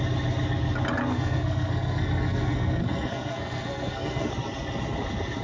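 Heavy truck engine running steadily at idle, with a brief clatter of knocks about half a second in. The engine sound drops somewhat about two and a half seconds in.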